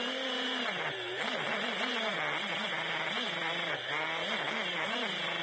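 Small FPV quadcopter's electric motors and propellers buzzing, heard close from the onboard camera, the pitch rising and falling over and over as the throttle changes in low flight.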